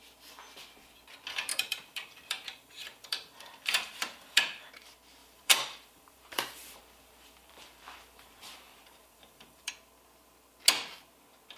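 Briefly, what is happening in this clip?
Clicks, clacks and knocks of a plastic magnetic embroidery hoop and its steel mounting brackets being handled and fitted onto an embroidery machine's hoop carriage.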